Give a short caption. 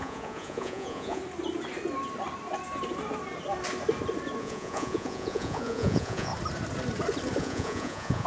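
Domestic pigeons cooing over and over, low throaty coos overlapping one another, with a few sharp clicks.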